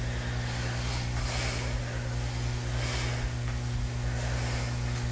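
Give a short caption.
Steady low hum of room machinery, with faint soft knocks and rustles scattered through it from people doing single-leg glute bridges on foam floor mats.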